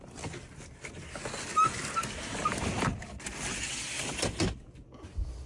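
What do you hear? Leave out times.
Pleated cab window blinds being slid shut along their rails: a sliding, rustling noise broken by several sharp clicks as the blinds catch.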